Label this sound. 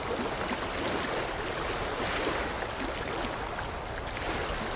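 water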